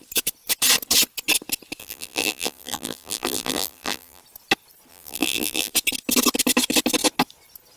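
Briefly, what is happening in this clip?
Felt-tip marker rubbing across a board as letters are written, in short scratchy strokes with silent gaps between.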